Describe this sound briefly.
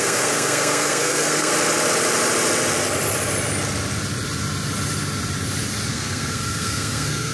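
Peterbilt 389 semi-truck with a Cummins diesel pulling a heavy oversize load: the engine runs steadily under load with tyre and road noise.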